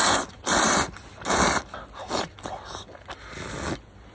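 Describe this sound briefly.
A person slurping ramen noodles in a series of short, hissing bursts, with quieter chewing between them.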